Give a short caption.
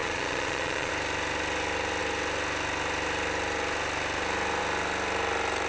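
Baby Lock Victory serger stitching a three-thread rolled hem along a fabric edge, starting up at once and running at one steady speed throughout.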